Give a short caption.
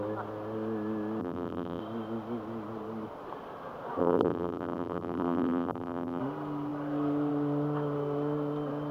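A person humming long held notes.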